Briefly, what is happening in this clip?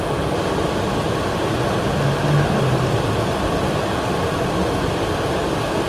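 Steady rushing of a large waterfall, with rain falling.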